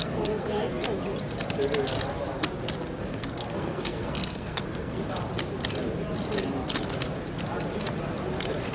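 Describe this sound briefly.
Poker chips clicking and clacking irregularly as players handle and shuffle them at the table, over a steady murmur of background voices.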